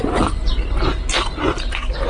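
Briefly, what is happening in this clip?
Crushed ice being chewed close to the microphone: a rapid, irregular run of crunches and cracks.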